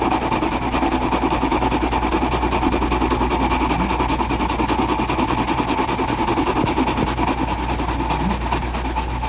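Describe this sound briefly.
Grey colored pencil shading on drawing-pad paper.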